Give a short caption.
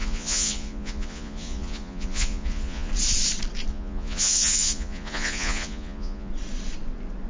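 Pet raccoon eating bugs on a stone countertop.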